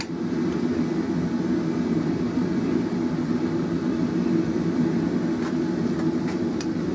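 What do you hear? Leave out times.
Steady roar of a gas forge burner.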